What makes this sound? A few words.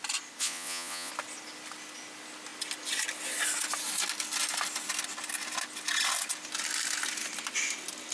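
plastic film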